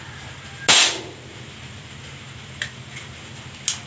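A PCP air rifle fires a single sharp shot about a second in, with a brief ring-out. Two light mechanical clicks from handling the gun follow near the end.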